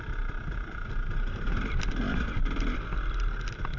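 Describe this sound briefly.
Dirt bike engines being ridden over trail, the revs rising and falling again and again as the throttle opens and closes, with some rattle from the bike.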